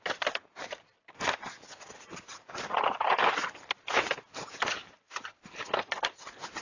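Hard plastic Milwaukee Packout tool boxes knocking and clicking as they are lifted out of a car boot and stacked on a wheeled trolley, with footsteps and scuffing on icy, snow-crusted ground. Irregular sharp knocks and short scrapes, the loudest about a second in and near the end.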